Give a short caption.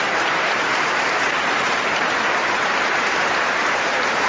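Sustained audience applause, a dense, even clapping that holds steady throughout.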